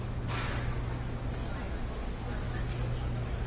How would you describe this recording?
walking in the Street, traffic sound